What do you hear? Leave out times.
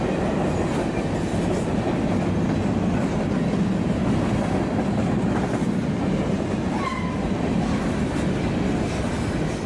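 Covered hopper cars of a BNSF freight train rolling past close by: a steady rumble with the clack of wheels over rail joints.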